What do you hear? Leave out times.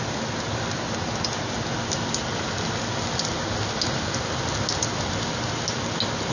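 Panko-coated eggplant patties shallow-frying in oil in a pan: a faint sizzle with scattered, irregular crackles and pops of spattering oil.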